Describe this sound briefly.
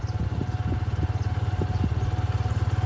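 Motorcycle engine running steadily as the bike is ridden along at a constant pace.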